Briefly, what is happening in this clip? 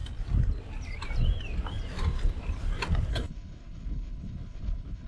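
A cyclist breathing hard while pedalling up a long, tough climb, with wind rushing over the camera microphone.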